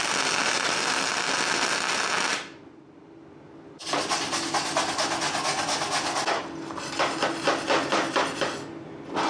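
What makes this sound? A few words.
welder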